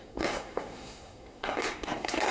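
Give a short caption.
Paper sachet of pudding powder being torn open and crinkled while it is emptied into a bowl, in several short bouts of rustling crackle.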